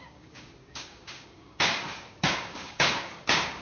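A series of sharp knocks, about two a second, starting a little before the midpoint: five strikes, each dying away quickly.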